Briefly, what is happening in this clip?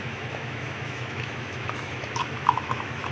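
Thick almond milk being poured from a metal pot into a glass: scattered light clinks and ticks of the pot against the glass, over a steady low hum.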